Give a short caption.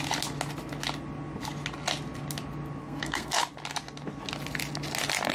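Foil wrapper of a Pokémon Guardians Rising booster pack crinkling as it is torn open by hand.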